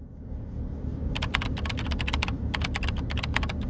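Rapid taps on a smartphone touchscreen, as in typing, starting about a second in and going on several taps a second.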